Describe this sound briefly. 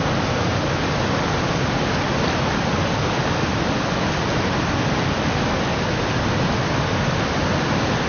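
Steady rush of river water flowing fast through shallow riffles, an even noise without breaks.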